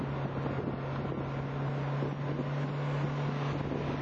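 Motorboat engine running at a steady pitch while towing a parasail, with wind noise on the microphone.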